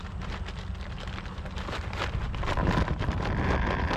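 Wind buffeting the microphone, with the crackling rustle of a woven plastic sack and nylon mesh net being handled as fish are tipped from the net into the sack.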